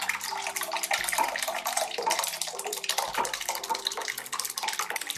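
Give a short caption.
Runny pumpkin-oatmeal mixture of water, milk and oats pouring from a glass mixing bowl into a slow cooker's crock. It makes a continuous, splashy pour, like water running into a basin.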